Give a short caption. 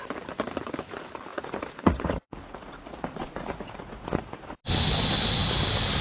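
Heavy rain falling steadily, an even hiss of drops that breaks off for an instant several times.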